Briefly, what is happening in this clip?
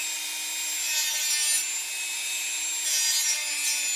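Handheld rotary tool with a small sanding drum running at high speed, a steady whine with a gritty rasping as the drum rubs along the edges of a Kydex knife sheath, smoothing the inside edge of its top.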